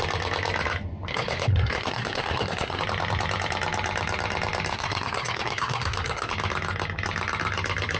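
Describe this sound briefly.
Homemade pop-pop boat's steam-jet engine running.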